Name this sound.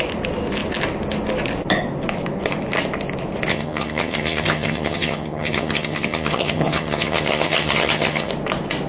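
plastic sachet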